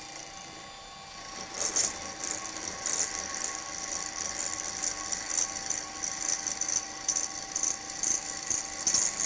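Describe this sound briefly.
Mini milling machine running.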